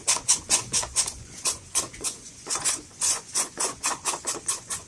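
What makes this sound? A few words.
ratchet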